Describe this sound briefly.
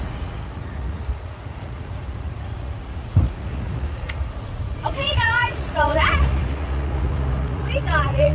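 Low rumble of wind on a phone microphone.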